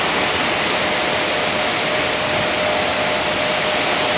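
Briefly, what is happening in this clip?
Steady rush of water from a large waterfall and rapids.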